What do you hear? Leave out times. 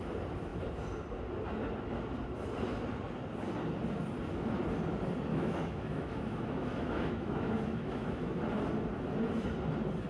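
Electric commuter train running between stations, heard from inside the train: a steady rumble of wheels on rail with repeated clicks over the rail joints.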